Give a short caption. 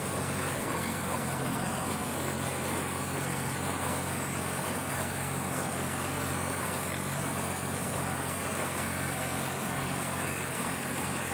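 Swaraj 855 FE tractor's three-cylinder diesel engine running steadily as the tractor drives through deep water.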